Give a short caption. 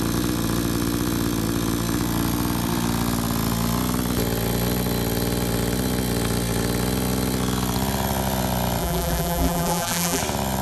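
Blue Max 57cc two-stroke chainsaw running on its first start, idling steadily.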